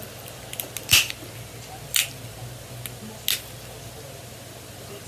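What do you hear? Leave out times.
Close-up eating sounds of crab legs: scattered sharp clicks and snaps as the shell sections are handled and the meat is pulled out and sucked from them.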